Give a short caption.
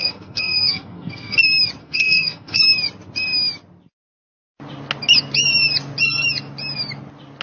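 Mouse squeaking.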